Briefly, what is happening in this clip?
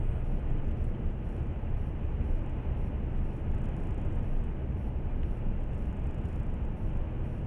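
Steady drone of a MAN semi-truck's engine and road noise, heard inside the cab while cruising at motorway speed.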